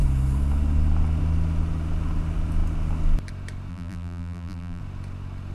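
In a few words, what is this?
car engine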